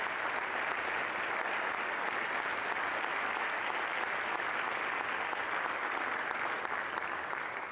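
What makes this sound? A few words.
applause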